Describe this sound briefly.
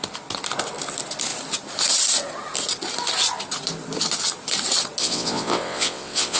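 Ink sponge dabbed and tapped again and again on die-cut card roses: irregular soft scratchy taps, with a few louder paper rustles as the pieces are moved.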